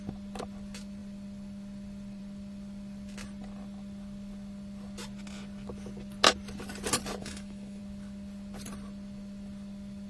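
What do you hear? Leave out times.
Scattered clicks and taps of drawing instruments (plastic set squares, a compass and a marker) handled on a drawing board.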